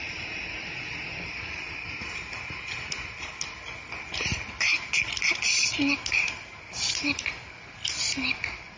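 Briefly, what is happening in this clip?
Small scissors with red plastic handles snipping through a doll's hair.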